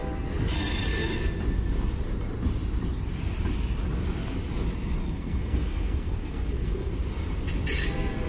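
Freight train of boxcars rolling past: a steady low rumble of steel wheels on rail. Wheel squeal flares briefly about a second in and again near the end.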